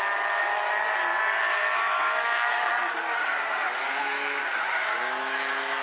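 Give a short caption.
Several small four-cylinder compact-car stock cars racing on an oval, their engines running at high revs with overlapping notes that rise and fall as they lap.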